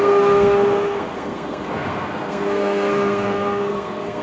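Heavy forging-press machinery running: a steady whining tone comes and goes in spells of about a second and a half over a constant shop noise.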